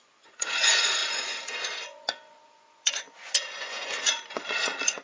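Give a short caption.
Metal clinks and scraping from a bar-mounted valve spring compressor being worked and shifted on an aluminium 12-valve VR6 cylinder head. After a quiet start come scattered sharp clicks and three longer rattling metallic scrapes.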